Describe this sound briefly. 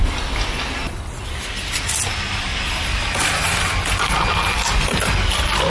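Hand pruners snipping through zucchini stems, with leaves and stalks rustling and scraping as the fruit is cut from the plant.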